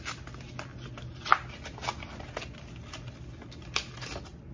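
A small paper sleeve being picked and torn open by hand, then a paper slip pulled out: scattered crinkles and crackles, the sharpest about a second in. A faint steady hum runs underneath.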